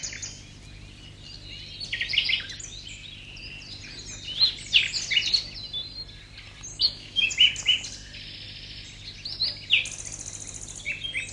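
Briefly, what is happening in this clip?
Small birds singing and chirping in clusters of quick calls and trills, with a faint steady low hum underneath.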